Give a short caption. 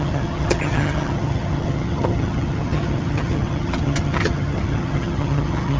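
Semi-truck cab noise while driving: the diesel engine and road make a steady low drone.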